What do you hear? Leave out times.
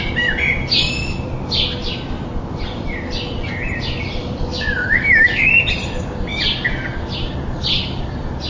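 Birds chirping and singing.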